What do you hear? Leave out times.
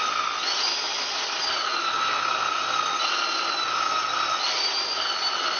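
Angle grinder with an abrasive polishing wheel, running with a high whine whose pitch dips again and again as the steel pliers are pressed to the wheel.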